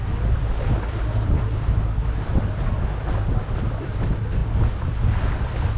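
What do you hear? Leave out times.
Wind buffeting the microphone of a moving motorboat, a steady low rumble, with water rushing along the hull.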